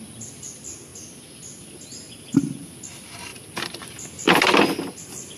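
Bamboo poles being handled: a single hollow knock about two and a half seconds in, then a loud rattling scrape near the end. Birds chirp faintly in the background.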